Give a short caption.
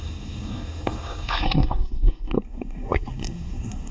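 Muffled low rumble of water around an underwater action camera.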